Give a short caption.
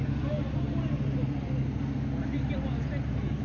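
Busy city street traffic: a steady low rumble of vehicles with people talking.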